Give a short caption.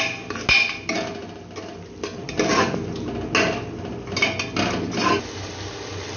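Steel ladle scraping and clinking against the inside of a pressure cooker as masala is stirred, over the sizzle of the masala frying.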